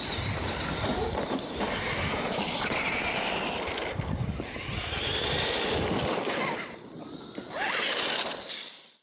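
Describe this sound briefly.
Radio-controlled electric scale trucks racing on dirt, their motors whining up and down with the throttle over a steady noise, with a few sharp knocks.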